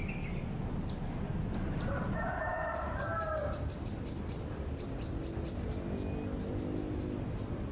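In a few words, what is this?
birds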